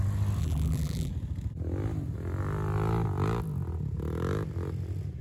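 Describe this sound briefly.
Honda 400EX ATV's single-cylinder four-stroke engine revving up and down again and again under load, its pitch rising and falling, with a few sharp knocks between revs.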